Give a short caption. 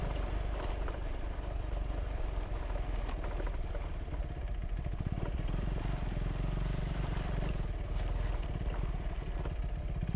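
KTM 390 Adventure's single-cylinder engine running under way on a dirt trail, its note shifting a little with the throttle, with many short knocks and rattles from the rough ground.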